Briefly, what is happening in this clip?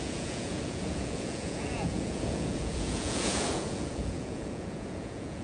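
Ocean waves surging and breaking against a rock shelf, with wind buffeting the microphone.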